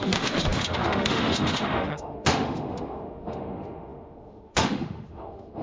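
Shotguns firing at ducks: a rapid run of cracks over the first two seconds, then two single loud shots about two and a half seconds apart, each trailing off.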